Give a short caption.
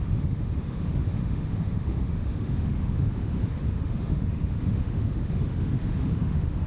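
Steady low rumble of a car driving along a highway: road and wind noise, even and unbroken throughout.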